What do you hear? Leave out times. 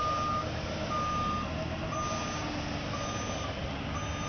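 Concrete mixer truck backing up.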